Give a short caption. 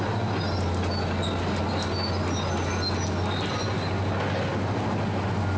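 Hydraulic demolition excavator's diesel engine running steadily under load, with short high-pitched metal squeals, creaks and occasional clanks as its attachment works at the steel girders of an overhead bridge crane.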